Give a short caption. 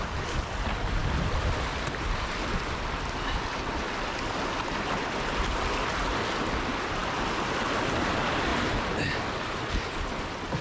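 Shallow river rapids rushing steadily around a canoe, with a few short knocks.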